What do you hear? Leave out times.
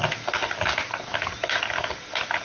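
Small hand screwdriver turning the screws of a plastic cordless-drill battery pack case, with irregular clicks and ticks of the tip in the screw heads and light plastic knocks as the pack is handled.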